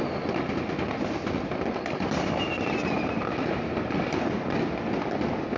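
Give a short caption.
Many fireworks and firecrackers going off across a city at once: a dense, unbroken crackle of bangs, with some louder bangs standing out.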